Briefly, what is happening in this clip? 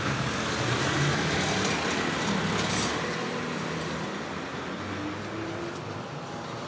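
Street traffic.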